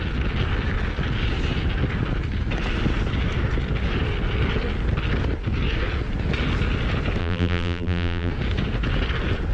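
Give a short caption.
Wind rushing over the camera microphone of a mountain bike ridden fast down a dirt trail, a steady rumble mixed with tyre noise and frequent short rattles and knocks from bumps.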